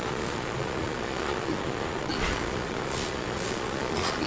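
A spoon and fork scraping and clinking against a clay biryani pot and a plate as rice is served: a handful of short scrapes and a soft knock, over a steady room hum.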